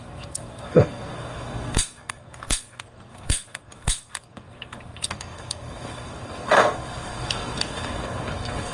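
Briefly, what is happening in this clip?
Piezo gas grill starter clicking, a sharp snap with each press as it fires a static discharge into a multimeter's input terminals.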